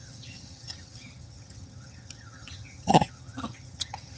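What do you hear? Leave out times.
Mostly near silence with scattered faint clicks and crunches as vervet monkeys pick and chew seed from a plastic bottle feeder.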